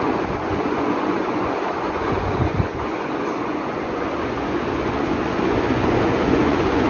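Two National F560A1 56-inch industrial ceiling fans running, a steady whoosh of moving air, with a brief low bump near two and a half seconds in. Their bearings have been freshly greased, and they run smoothly without bearing noise.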